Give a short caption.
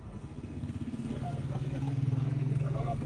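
A motor vehicle engine running close by with a rapid low pulse.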